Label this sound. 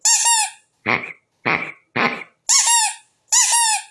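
rubber duck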